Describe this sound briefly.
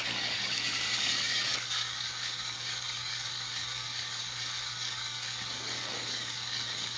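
Battery-powered toy train's small motor and gears running with a steady whir.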